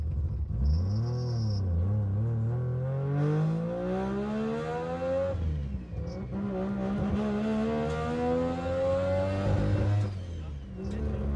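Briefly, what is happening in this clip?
Boosted three-rotor rotary engine of a Mazda RX-7, heard from inside the cabin under hard acceleration.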